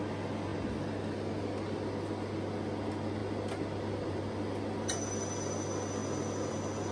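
Fanuc A06B-0859-B200 spindle motor running steadily on a test bench: an even hum with machine noise. About four and a half seconds in there is a click, and a thin, high, steady whine starts and holds.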